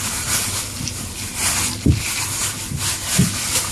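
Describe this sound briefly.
A thin plastic wrapper being crinkled and handled.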